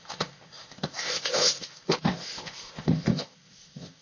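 Cardboard shipping box being handled and closed by hand: rustling about a second in, then a few sharp taps and knocks in the second half.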